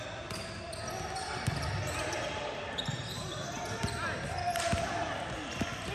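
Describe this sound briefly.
Basketball being dribbled and bouncing on a hardwood gym floor.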